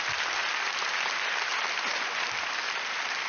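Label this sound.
crowd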